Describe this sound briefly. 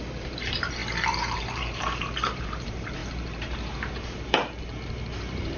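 Carbonated orange soda poured from an aluminium can into a glass, splashing and fizzing.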